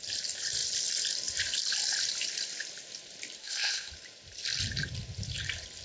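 Water poured over a mirror carp lying on a wet unhooking mat, splashing and trickling off its body in bursts, with a few soft low thumps in the second half.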